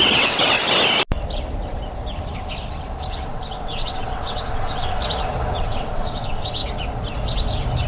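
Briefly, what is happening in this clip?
Forest ambience with small birds chirping again and again and a few sharp clicks.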